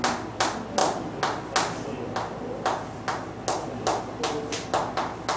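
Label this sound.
tapping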